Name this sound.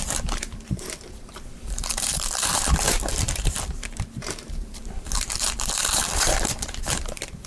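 card pack wrapper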